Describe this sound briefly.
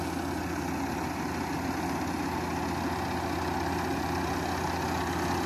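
Kubota PRO588i-G rice combine harvester running steadily as it cuts and takes in standing rice, a constant engine drone with mechanical clatter.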